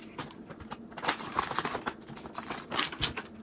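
Someone eating a chocolate square: quiet, irregular small clicks and ticks from chewing and from handling its foil wrapper.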